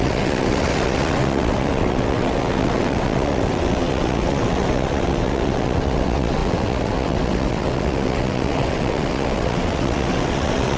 Benicasim, Castellón, España - Voramar Beach - Hotel
Voramar beach, in front of the Hotel Voramar. Rode nt-5 (omni) + mixpre + Tascam dr-680, DIY Jecklin disk